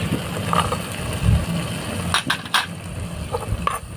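Steel spoon clinking and scraping against a clay pot as cashews and cherry tomatoes are stirred in hot oil, over a faint frying sizzle. A quick cluster of sharp clinks comes about two and a half seconds in, with a few more near the end.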